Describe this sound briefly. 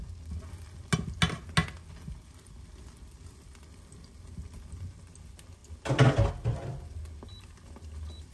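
Cooking sounds: utensils clicking and scraping against cookware over a faint sizzle, with a few louder clatters along the way.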